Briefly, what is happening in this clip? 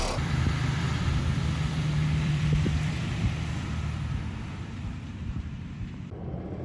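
Mercedes-Benz Zetros 4x4 truck's diesel engine running steadily under load as the truck crawls up and over a steep slope, heard from outside.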